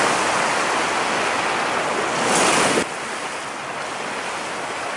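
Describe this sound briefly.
Ocean waves washing in and breaking, rising and falling in turn, with several louder crashes among the swells.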